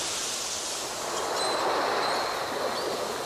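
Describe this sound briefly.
Ocean surf.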